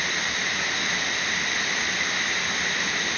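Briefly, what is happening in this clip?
Dehena Ella's 73 m twin-chute waterfall and the stream below it rushing over boulders: a steady hiss of falling and splashing water.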